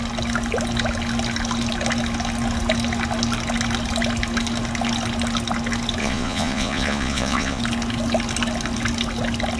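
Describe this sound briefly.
Water trickling and splashing into a garden pond, a steady patter of small drops with a steady low hum underneath.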